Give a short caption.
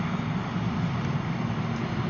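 A D1-class Siemens Combino tram running along the track, growing steadily louder as it approaches and passes, mixed with road traffic.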